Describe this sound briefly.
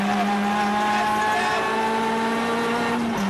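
Rally car engine heard from inside the cabin at full power. Its pitch wavers briefly.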